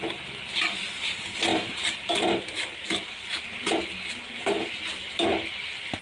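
Flat metal spatula scraping and stirring in a metal kadhai, mixing ground Parle biscuits into bubbling milk and sugar syrup. It makes about two strokes a second over a steady hiss from the simmering mixture.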